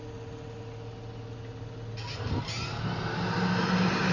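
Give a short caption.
Small gas-turbine engine of a jet go-kart.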